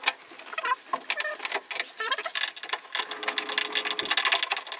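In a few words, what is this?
ratchet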